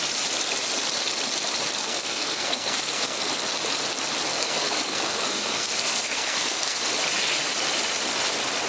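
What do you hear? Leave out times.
Rushing stream water running over rocks, a steady rush with no break.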